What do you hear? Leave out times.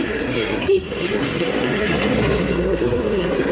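Motorcycle riding through town traffic: steady engine noise and wind rush on a helmet-mounted camera.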